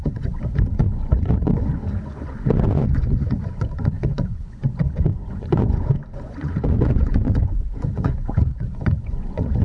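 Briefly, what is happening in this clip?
Water rushing and splashing along the hull of an Edon TS515 sculling boat as it is rowed steadily, surging with each stroke, with wind buffeting the microphone.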